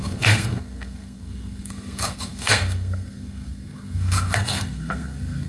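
Kitchen knife slicing a red bell pepper on a plastic cutting board: a few irregular knocks as the blade cuts through and hits the board.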